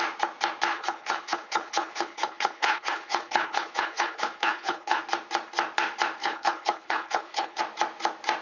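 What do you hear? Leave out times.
Kitchen knife cutting carrot on a plastic cutting board.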